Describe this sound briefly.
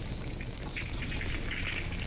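A wood campfire crackling and popping, with a low steady rumble, while a cricket chirps steadily and evenly in the background.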